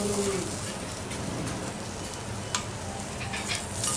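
Food sizzling and frying in a hot pan or on a griddle: a steady crackling hiss with scattered sharp pops. A short voice-like sound comes in at the very start.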